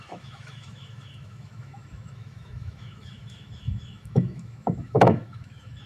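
A few knocks and bumps on a small wooden boat in the second half, the loudest about five seconds in, over a steady low rumble. A faint repeated high chirp comes and goes.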